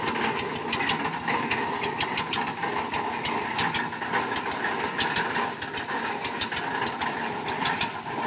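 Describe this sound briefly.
Engine of a water-well boring rig running steadily, with a rapid train of sharp knocks over its steady noise.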